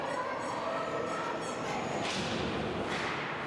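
Ice hockey play in an indoor rink: skates scraping the ice, with two sharp hisses about halfway through, over a steady rink din with stick and puck knocks and onlookers' voices.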